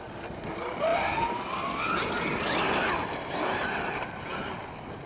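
Losi Mini WRC RC rally car's brushless motor and gearing, running a 16-tooth pinion, whining up and down in pitch as the throttle is worked, with dirt hissing under the tyres. It is loudest in the middle as the car speeds off, then fades as it pulls away.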